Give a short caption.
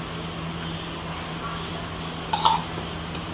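Metal spoon clinking and scraping against a bowl and a steel mesh sieve as soaked moong dal is scooped out to drain.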